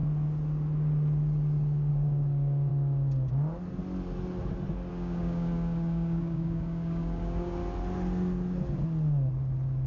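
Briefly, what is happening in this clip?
Honda S2000 (AP2) 2.2-litre four-cylinder engine pulling hard through the gears with the top down, its note climbing slowly in each gear.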